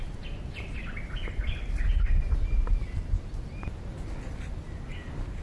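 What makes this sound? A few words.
water splash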